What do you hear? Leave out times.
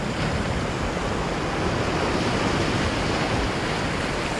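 Sea surf breaking and washing over a rocky shoreline, with wind noise on the microphone.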